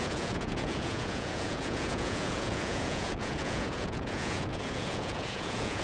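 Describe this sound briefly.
Loud, steady wind buffeting the microphone on the open deck of a moving ferry, a constant rush of noise that dips briefly a few times.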